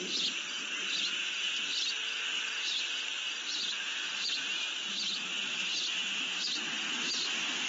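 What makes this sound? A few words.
insects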